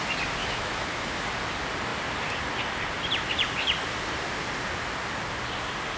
慈湖, Jinning Township - Birds singing
Birds singing, Forest and Wind
Zoom H2n MS+XY